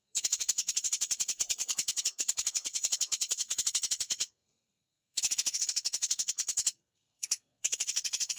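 Eurasian tree sparrow giving its rapid chattering call, about ten sharp high notes a second, in several bursts. The longest burst lasts about four seconds, and the bursts are split by short breaks.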